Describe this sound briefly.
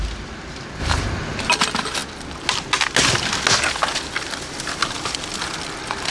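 Dry twigs and leaf litter crackling and snapping as they are stepped on and handled.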